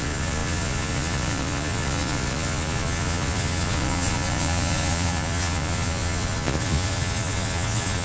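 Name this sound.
pressure washer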